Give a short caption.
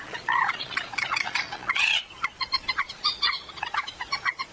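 Common moorhen calling.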